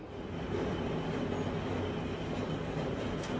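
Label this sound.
machinery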